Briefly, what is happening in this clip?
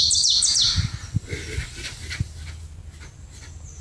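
A songbird singing.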